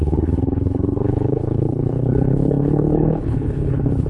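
Kawasaki Ninja 250R's parallel-twin engine, fitted with a Leo Vince aftermarket exhaust, accelerating under way: the revs climb steadily, drop suddenly at an upshift about three and a half seconds in, then run on evenly in the next gear.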